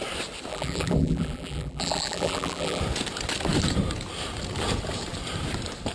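Movement and handling noise from a body-worn camera as the player moves quickly across gravel and rubble: footsteps and rumbling rubbing on the microphone, with a few sharp clicks a little after two seconds in.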